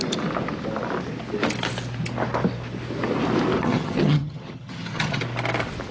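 A sliding glass patio door being handled and slid, with a sharp thud a little before four and a half seconds in, the loudest sound; then the latch of a screen door clicks. A low steady hum runs underneath and stops about five and a half seconds in.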